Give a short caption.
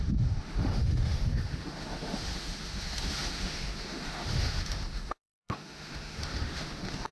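Wind buffeting the microphone in uneven low gusts, over rustling of ferns and dry branches.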